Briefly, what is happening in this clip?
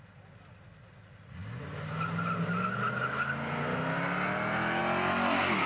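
Pontiac Firebird Trans Am's V8 revving up and down over and over in a long burnout, the rear tyres spinning on the road and a thin whine rising and falling with the revs.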